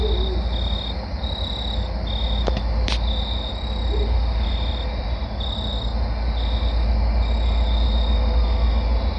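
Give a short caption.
Outdoor ambience over a constant low rumble.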